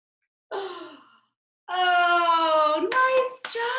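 A woman imitating a cat's meow with her voice: a short call about a second in, then long drawn-out meows from about halfway, sliding down in pitch.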